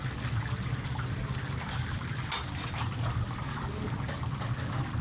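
Chapli kababs frying in hot oil on a wide shallow pan, a steady sizzling and bubbling. A single sharp click about two and a half seconds in, and a short high tone near the end.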